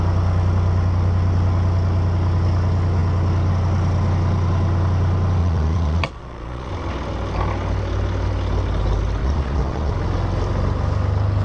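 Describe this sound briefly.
1967 IHC 423 tractor's diesel engine running steadily while the tractor drives.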